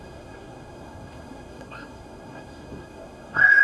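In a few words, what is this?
squeal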